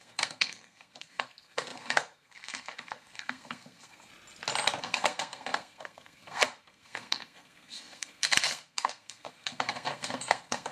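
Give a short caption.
Hard plastic pieces of a dog treat puzzle clacking and rattling in irregular bursts as a dog noses and pushes its sliding segments and bone-shaped pegs, with a quieter stretch early on before the clatter picks up again.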